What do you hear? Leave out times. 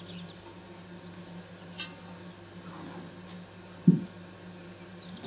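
Glass bottles of pomegranate juice being rubbed dry with a cloth and set down on the table.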